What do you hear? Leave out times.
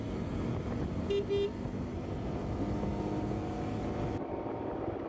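Bajaj Pulsar NS200's single-cylinder engine running at cruising speed under heavy wind rush on the microphone.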